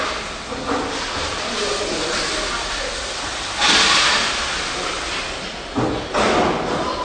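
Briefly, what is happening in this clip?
Background chatter of several people in a busy brewing kitchen, broken by knocks and clatter of stainless-steel kettles and equipment.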